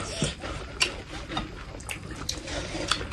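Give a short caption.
Close-up eating sounds of people chewing goat meat and rice with their mouths: soft wet chewing and scattered lip-smacking clicks.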